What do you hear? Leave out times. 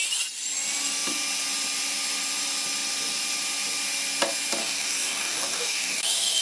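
Makita circular saw cutting lengthwise through a thick hardwood slab, its high whine wavering in pitch as the blade works through the wood.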